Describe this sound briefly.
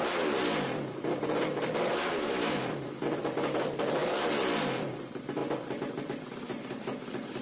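Carbureted 200cc Yamaha Jupiter drag-bike engine revved hard through a new open racing exhaust.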